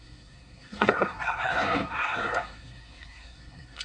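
A rooster crowing once, starting about a second in and lasting under two seconds, with a sharp click just as it begins.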